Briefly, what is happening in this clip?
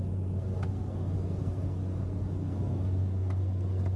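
Cabin noise of a small propeller plane taking off and climbing: the engine and propeller drone loud and steady, with a strong deep note.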